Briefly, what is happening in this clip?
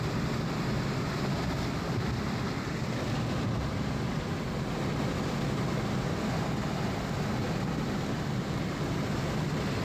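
Steady road and tyre noise with the engine running, heard from inside a car's cabin while cruising on a highway.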